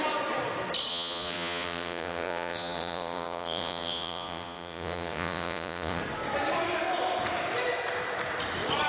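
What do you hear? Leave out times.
Live basketball play in a large, echoing gym: the ball bouncing on the wooden floor, short high squeaks, and players' indistinct calls.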